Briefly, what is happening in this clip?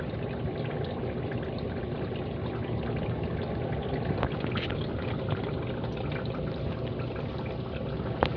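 Steady trickling water in a fry tank, with a low hum underneath.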